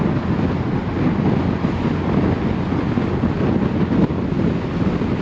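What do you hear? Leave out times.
Steady low rumble of car road and wind noise while driving, even throughout with no distinct events.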